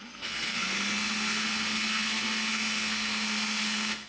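Handheld power drill spinning up about half a second in and then running at a steady speed as its twist bit bores straight through EVA foam.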